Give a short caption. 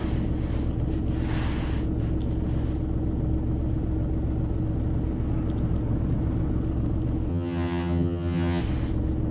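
Volkswagen car engine idling steadily, heard inside the cabin as a low, even hum.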